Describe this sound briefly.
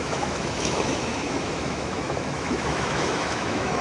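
Small waves washing onto a pebble beach, a steady wash of surf.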